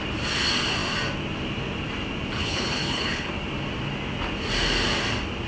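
A woman's hard breathing under exertion: three loud breaths about two seconds apart, one with each lift of the hips.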